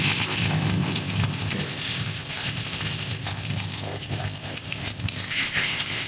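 Hot ghee sizzling and spitting in a frying pan as raw chicken pieces go into it, a steady crackling hiss. A steady low hum runs underneath.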